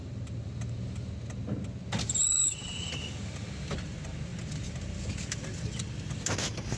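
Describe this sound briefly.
Steady low engine hum of a small Toyota car heard from inside the cabin as it creeps forward.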